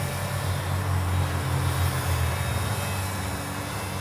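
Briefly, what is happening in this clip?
PremierRC V Wing Box radio-controlled kite-plane flying overhead, its vectored-thrust propeller motors buzzing with a pitch that wavers as the throttle and heading change.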